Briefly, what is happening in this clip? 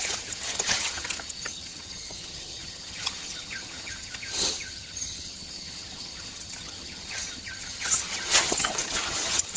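Leafy branches and undergrowth rustling, with a scatter of sharp snaps and crackles, as an Asian elephant pulls at the vegetation close by. A steady high-pitched drone from the forest runs behind.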